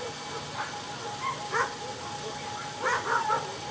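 A dog barking in short sharp barks: one, then another about a second later, then a quick run of three near the end.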